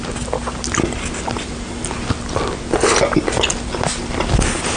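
Close-miked mouth sounds of a person chewing and biting a Subway sandwich on flatbread, with small wet clicks and a busier stretch about two and a half seconds in. A single sharp, low thump comes near the end.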